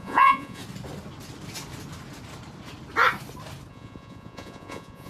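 Chihuahua barking: two short barks, a loud one about half a second in and another about three seconds later.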